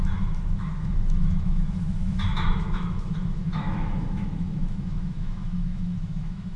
Bunny Valley, Lithuania, deer fence
Small omnis and contact mic on a fence quarding deers
October 2018